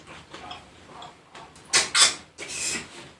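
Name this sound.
rooster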